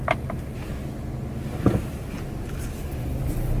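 Low, steady in-car rumble of a car being driven, heard from inside the cabin, with two small sharp clicks, one just after the start and one about two seconds in.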